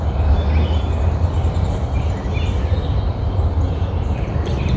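Outdoor backyard ambience: a steady low background rumble with a few faint, short bird chirps.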